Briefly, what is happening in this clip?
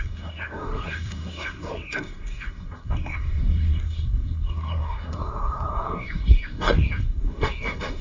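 Chickens clucking and calling over and over, with many short high calls and a few lower ones.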